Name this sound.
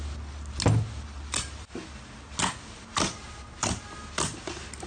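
slime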